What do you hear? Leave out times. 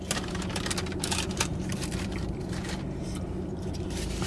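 Steady low hum of a car idling, heard from inside the cabin.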